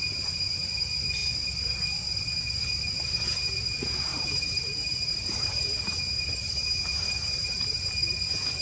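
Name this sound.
insects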